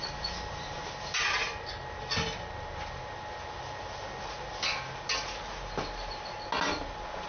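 Metal cookware clattering: about six separate knocks and clinks of pans being handled. The loudest comes near the end, a short ringing clank as a stainless steel pan is set down on the stovetop.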